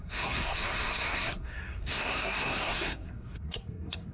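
Two rushes of air, each about a second long, as rock dust is blown out of a freshly drilled bolt hole to clean it. Near the end come three light, sharp taps of a hammer on a metal bolt being set into the hole.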